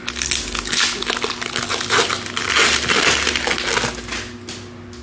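The shiny foil wrapper of a Fleer Ultra basketball-card pack being torn open and crinkled in the hands, crackling for about four seconds, then dying down as the cards are drawn out.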